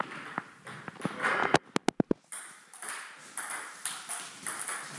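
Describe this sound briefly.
Table tennis ball being hit back and forth, a quick run of light clicks off bats and table, with players' voices in the background.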